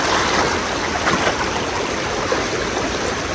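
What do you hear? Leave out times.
Steady rush of flowing river water.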